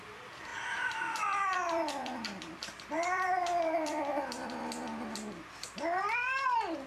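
Tabby cat yowling while being mounted by a male during mating, the caterwaul of a cat in heat. Three long drawn-out yowls: the first two slide down in pitch, and the last, near the end, rises and then falls.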